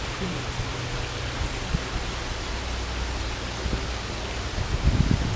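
Steady, even rush of flowing water, a waterfall or stream. Low thumps of wind or handling on the microphone come in about four and a half seconds in.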